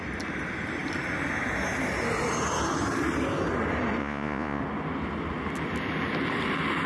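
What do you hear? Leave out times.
Heavy diesel trucks and cars passing on a highway: a continuous road and tyre noise that swells and fades as vehicles go by.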